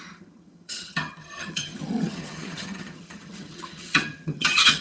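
Plates and cutlery clinking on a dining table as food is served onto plates: scattered light clinks, with a couple of louder clatters near the end.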